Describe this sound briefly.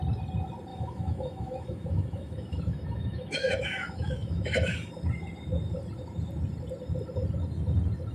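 Steady low rumble of a jet airliner's cabin in flight: engine and airflow noise.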